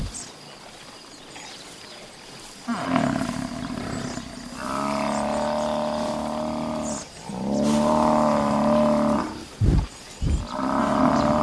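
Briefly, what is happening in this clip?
Cape buffalo calling: drawn-out bellows.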